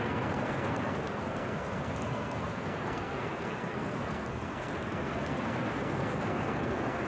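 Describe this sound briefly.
Lava fountains jetting from the erupting vent of the Cumbre Vieja volcano.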